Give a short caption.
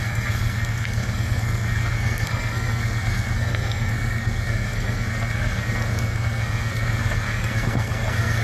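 Jeep Wrangler JK's engine running steadily at low speed as it crawls slowly over muddy ruts and rocks.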